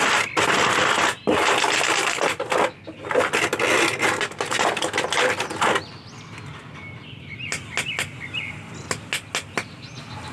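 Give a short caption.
Thin clear plastic blister packaging crinkling and crackling under the hands as action figures are pressed on and pulled out of their tray, in dense runs of crackles with short pauses.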